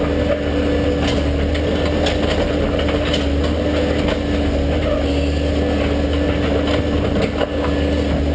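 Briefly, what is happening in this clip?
Case 580 Super M backhoe's diesel engine running steadily under hydraulic load.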